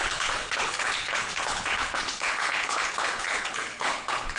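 Audience applauding, many separate hand claps coming fast and unevenly.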